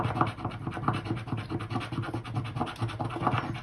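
A coin scraping the scratch-off coating of a paper scratcher card in rapid, repeated strokes.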